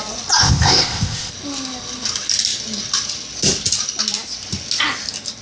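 Young children's voices, unclear and partly laughing, in a small room, with several sharp knocks and clicks; the loudest knocks come just under half a second in and about three and a half seconds in.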